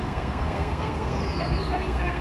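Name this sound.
bird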